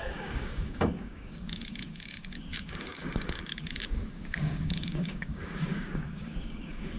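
Fishing reel's line clicker ticking in rapid bursts for about two seconds, then briefly once more: line being pulled off the reel by a fish taking the bait.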